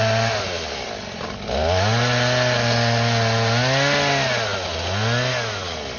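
Small Stihl two-stroke chainsaw cutting into coconut palm fronds. It revs, eases to idle about a second in, revs again for about two seconds, then gives two short blips of the throttle and drops back toward idle near the end.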